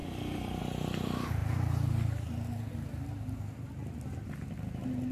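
A motor vehicle's engine running close by, a steady low hum that swells about a second in and eases off again.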